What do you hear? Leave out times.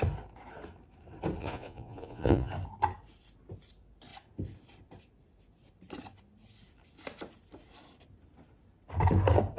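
Paper rustling and crinkling as a folded paper warranty envelope and the card inside it are handled, along with the handling of a cardboard watch box.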